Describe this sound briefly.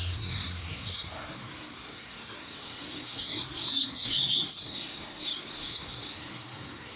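Double-collared seedeater (coleiro) singing.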